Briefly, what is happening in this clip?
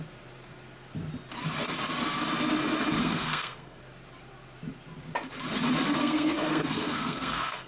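Cordless drill with an 11/64-inch bit boring bridge pin holes through an acoustic guitar's top, run in three short bursts with pauses between. The drill cuts under its own weight with hardly any downward pressure.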